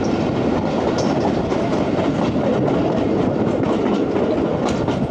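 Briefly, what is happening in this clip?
Passenger coach of a steam-hauled train running along the line, heard from an open window: continuous rumble and rush of the wheels on the rails, with clickety-clack over rail joints.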